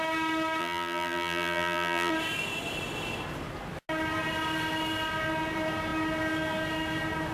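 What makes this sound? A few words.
horn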